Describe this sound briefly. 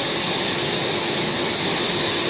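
Large vertical band saw running steadily: an even, loud machine noise with a constant hum and a strong high hiss.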